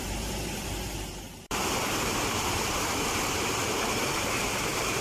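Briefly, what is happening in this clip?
Steady rushing background noise with no distinct events.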